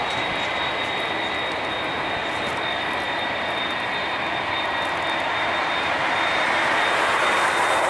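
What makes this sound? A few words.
jet engine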